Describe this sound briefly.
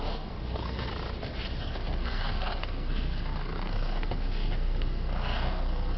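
Paper pages of a hand-bound hardcover notebook rustling and fanning as the book is handled, its covers rubbing against the hands in uneven bursts.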